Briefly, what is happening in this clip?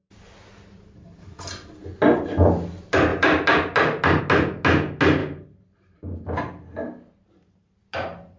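A chisel driven into hardwood with quick mallet taps, chopping out a mortise.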